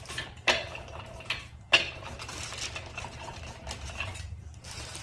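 Rubber brayer rolled in several short strokes over a plastic sheet laid on glued decoupage paper, pressing out wrinkles: a noise in separate strokes, the sharpest starting about one and a half seconds in.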